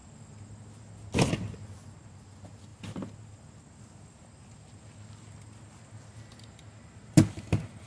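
Cardboard boxes being handled and set down: a dull thud about a second in, a softer one a little later, and two sharp knocks in quick succession near the end, the second knock the louder of the pair.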